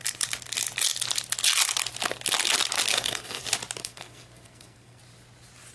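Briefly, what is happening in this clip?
Foil wrapper of a Yu-Gi-Oh Mega Tin 2014 booster pack crinkling and being torn open by hand.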